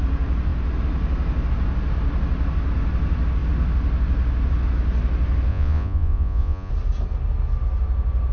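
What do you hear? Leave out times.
Steady low rumble of a steel trawler yacht's engine and thrusters, heard inside the wheelhouse while she is manoeuvred alongside at low speed.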